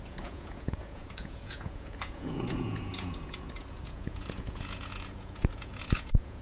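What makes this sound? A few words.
hand tools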